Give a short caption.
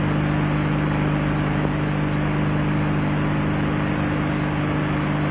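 Steady low electrical hum in several tones over a constant hiss, the noise floor of an old video recording's soundtrack.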